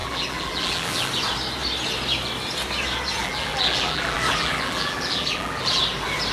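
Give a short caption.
Small birds chirping over and over, with a low background rumble.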